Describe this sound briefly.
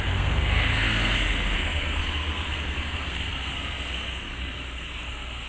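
Cessna 208B Grand Caravan's single Pratt & Whitney PT6A turboprop running at taxi power: a steady high turbine whine over the propeller's drone.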